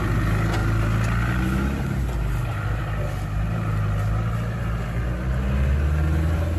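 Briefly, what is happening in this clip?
Land Rover Discovery engine pulling at low speed off-road, its revs rising and falling as the driver works the vehicle through the course.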